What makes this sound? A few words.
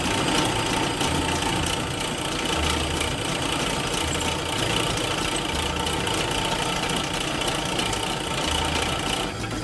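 lathe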